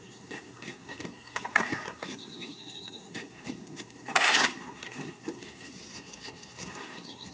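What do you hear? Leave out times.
Scattered knocks and a few short scrapes of hand concrete work, with metal pans and shovels.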